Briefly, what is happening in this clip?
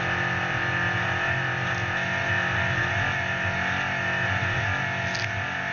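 Racing powerboat's engine running hard at speed.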